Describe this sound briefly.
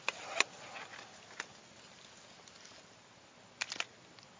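Steady high-pitched insect trill from the swamp.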